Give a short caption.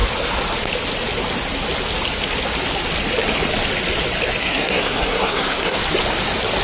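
A fairly big stream flowing, a steady wash of water.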